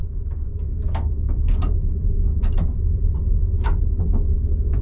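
Steady low rumble and hum of a Class 755 Stadler FLIRT train running, with a series of sharp clicks and knocks from a toilet door and its metal lever handle being worked, the loudest right at the start.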